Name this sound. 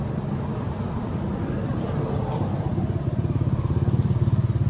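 engine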